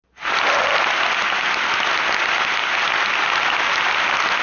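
Crowd applause: many hands clapping in a dense, even patter. It starts abruptly about half a second in.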